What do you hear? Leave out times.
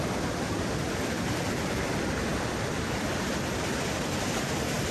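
Sea waves washing onto a beach.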